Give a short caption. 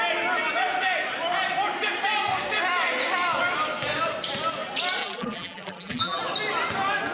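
Basketball being dribbled on a hardwood gym floor, bouncing repeatedly, under players' and spectators' shouting voices that echo in the large gym.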